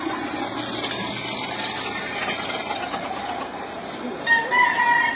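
A gamefowl rooster crows once near the end, one held call of about a second and a half that drops in pitch as it ends, over a steady background noise.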